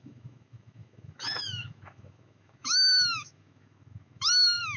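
Kitten mewing three times, high-pitched calls each lasting under a second that rise and then fall in pitch; the last two are the loudest.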